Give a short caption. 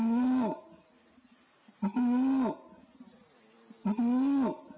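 Orangutan calling.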